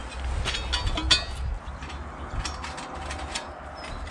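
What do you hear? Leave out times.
Thin sheet-metal panels and grate of a folding camp stove clinking and rattling as they are handled and slotted together, with irregular sharp metal clicks.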